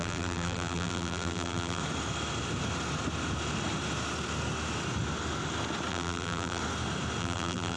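Steady rumble of riding on a motorcycle, with wind buffeting the microphone over the engine and road noise.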